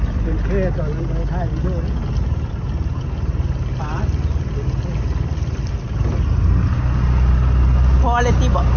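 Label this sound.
outboard motor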